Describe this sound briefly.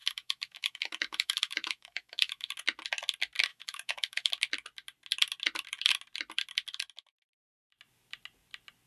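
Mechanical keyboard with Akko V3 Cream Blue Pro tactile switches on an FR4 plate in an aluminium case, under ABS double-shot Cherry-profile keycaps.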